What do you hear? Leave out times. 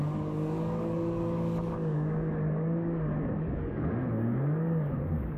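Jet ski engine running under way, its revs rising and falling over and over as the throttle is worked in the chop. A hiss of rushing wind and water comes and goes over it.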